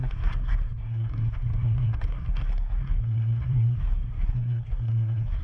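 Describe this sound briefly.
Motorcycle running at a steady road speed while being ridden, the sound mostly low-pitched and holding at an even level throughout.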